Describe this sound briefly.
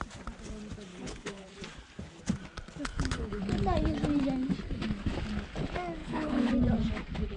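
Footsteps crunching on a stony, leaf-covered path, mixed with the indistinct voices of people talking nearby.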